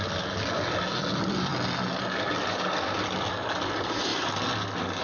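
Battery-powered toy Thomas engine running along plastic track: a faint, steady motor whir with a low hum.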